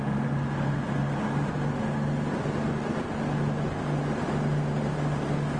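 Passenger train moving slowly past the station platform, with a steady diesel drone and a low hum under the running noise.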